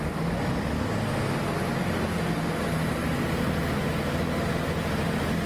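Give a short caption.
Class 66 diesel locomotive's two-stroke V12 engine running with a steady low drone as a freight train passes.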